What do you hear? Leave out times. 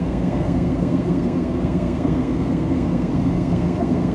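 JCB 540-140 Loadall telehandler's diesel engine running steadily, heard from the cab.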